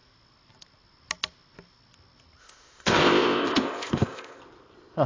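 A black-powder shot from a .577 Pattern 1853 Enfield percussion rifle musket about three seconds in: a sudden loud report, then a long echo that fades away over about a second and a half. Two sharp clicks come a little more than a second before the shot.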